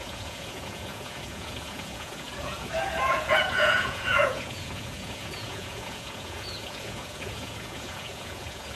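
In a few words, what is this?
rooster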